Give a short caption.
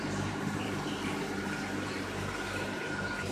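Water pump running with a steady hum while water flows and splashes in a shallow pool.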